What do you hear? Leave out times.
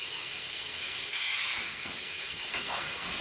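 1923 Montreal Locomotive Works 0-6-0 steam switcher standing with steam hissing steadily.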